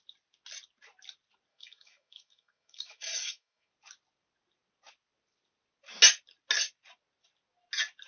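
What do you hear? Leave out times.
A person eating Maggi instant noodles and egg omelette up close: chewing and mouth sounds in short, separate bursts.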